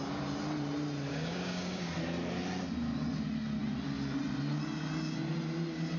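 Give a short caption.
Engines of off-road 4x4 race vehicles running and revving, more than one at a time, their pitches rising and falling as they accelerate and ease off.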